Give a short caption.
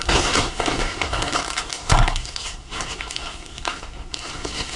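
Plastic packaging crinkling and rustling as a plastic bag is cut open with scissors and the clear plastic wrap is torn off a small metal tin.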